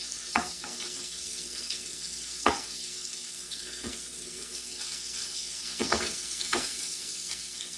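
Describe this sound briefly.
Sausages frying in hot oil in a pan.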